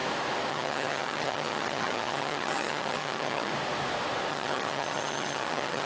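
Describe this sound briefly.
Steady, faint hiss of lecture-room tone picked up by the desk microphone, with no speech.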